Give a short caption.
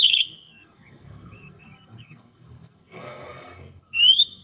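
Oriental magpie-robin singing.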